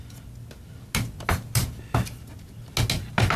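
Scattered sharp clicks and light knocks from handling an Alpine car CD changer, its plastic housing and metal mechanism, as its retaining clips are pushed in. There are a few clicks near the start, then an irregular series of a dozen or so through the second half.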